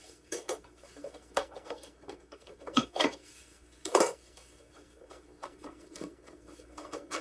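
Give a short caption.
Hand-tool work on the bandsaw's wooden housing: irregular clicks, knocks and scraping of metal tools and clamps against wood and metal.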